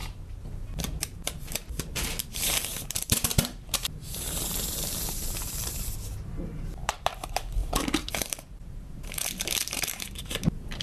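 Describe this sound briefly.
Thin plastic bags and packaging crinkling and rustling as they are handled and opened, in repeated bursts, with small clicks and taps from biscuits and plastic parts.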